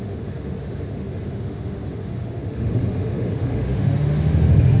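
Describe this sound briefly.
Caterpillar C13 inline-six diesel of a NABI transit bus, heard from inside the cabin: idling.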